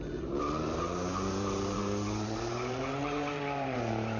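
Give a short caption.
Pickup truck doing a burnout.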